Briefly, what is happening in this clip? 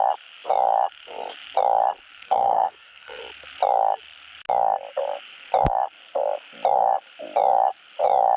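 Truncate-snouted burrowing frogs (Glyphoglossus molossus) giving their mating call.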